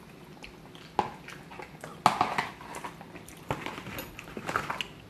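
Someone eating a mouthful of spicy tuna bibim udon close to the microphone: chewing and mouth noises in scattered short bursts, the loudest about two seconds in.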